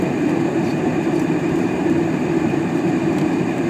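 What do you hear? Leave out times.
Steady cabin noise inside a Boeing 747 taxiing after landing, its engines running at low thrust: a constant low hum with a fainter steady high whine above it.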